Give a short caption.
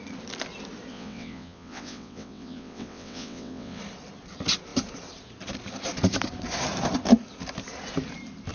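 Irregular handling noise.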